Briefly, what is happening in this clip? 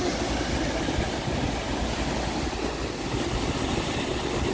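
Steady rush of river water pouring through open dam floodgates, mixed with wind buffeting the microphone.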